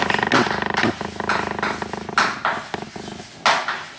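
Chalk writing on a blackboard: irregular taps and scrapes as letters are written. It opens with a brief rattling rumble lasting about a second.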